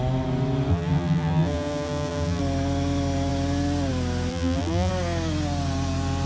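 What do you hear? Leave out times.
Chainsaw running at high revs while cutting spruce wood.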